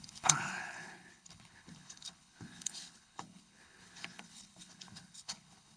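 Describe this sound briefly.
Light clicks and small metal knocks as the oil cup of a tractor's oil-bath air cleaner is pushed up onto the cleaner body and its clamp is fastened.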